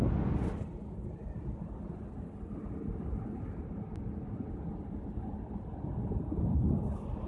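Low, steady rumble on the open top deck of the Carnival Pride cruise ship under way, a mix of wind on the microphone and a faint steady hum from the ship. It drops a little about half a second in.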